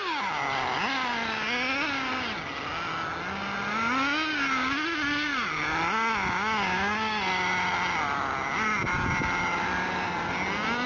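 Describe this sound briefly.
Ported VX.18 two-stroke nitro engine of an HSP onroad RC car, revving up and falling back again and again as the car accelerates and slows around the track.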